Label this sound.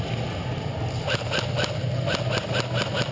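airsoft gun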